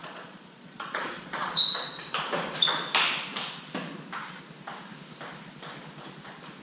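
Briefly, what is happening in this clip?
Table tennis rally.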